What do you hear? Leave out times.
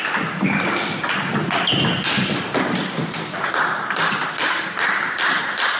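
Table tennis rallies: the ball clicking back and forth off the paddles and the table top in quick runs of sharp ticks, broken by short pauses between points.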